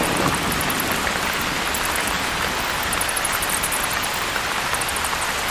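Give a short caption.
Steady rain with rolling thunder.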